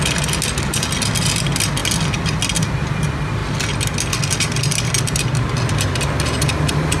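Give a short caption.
Light metallic clicks and clinks of bolts and washers being handled and fitted into the folding bed's powder-coated metal frame, many small ticks in quick irregular succession over a steady low hum.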